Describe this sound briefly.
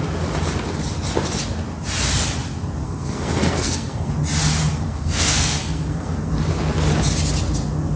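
Fine dry Ajax cleanser and baking soda powder pouring and sifting from hands onto a packed powder block.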